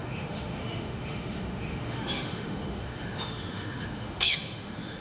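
Jacobin cuckoo calling: a run of short high chirping notes, then a loud call a little over two seconds in and a louder, harsher call about four and a half seconds in, the loudest sound.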